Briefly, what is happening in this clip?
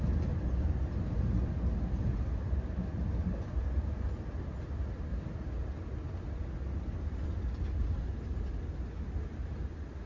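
Bus running on the road, its engine and road noise heard as a steady rumble from inside.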